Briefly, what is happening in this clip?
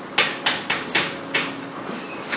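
Chalk writing on a blackboard.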